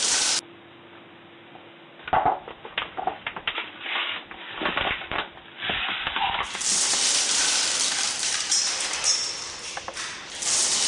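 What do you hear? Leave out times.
Sugar and malt powder poured from their paper bags into a plastic tub, with scattered taps and rustles.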